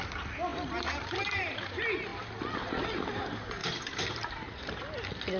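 Several voices calling and shouting across an outdoor ball hockey rink during play, overlapping throughout, with a few sharp clacks.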